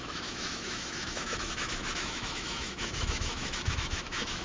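Neutral wax being rubbed onto a plywood bench top in quick, continuous scrubbing strokes.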